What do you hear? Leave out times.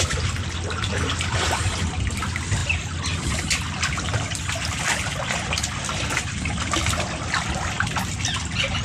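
Sea water lapping and splashing against the side of a wooden outrigger fishing boat.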